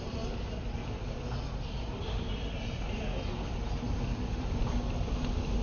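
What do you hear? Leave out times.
Airport terminal ambience.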